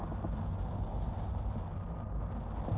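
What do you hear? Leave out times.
Steady wind rumble on the microphone over rushing water as a windfoil board rides across the bay, fluttering a little in loudness throughout.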